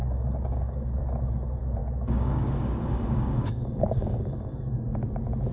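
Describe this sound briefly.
Steady low rumble of a running motor vehicle.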